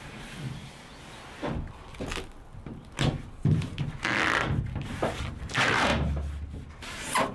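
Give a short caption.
Masking tape being pulled off the roll in several short rasping rips and pressed and rubbed down onto a fibreglass canoe hull.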